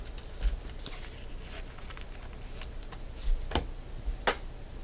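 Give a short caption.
Sparse light clicks and taps of hands working at a table, about a dozen short ones spaced unevenly, over a low steady hum.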